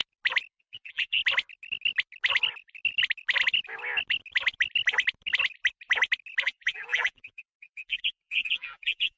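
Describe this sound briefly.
Common quail calling over and over.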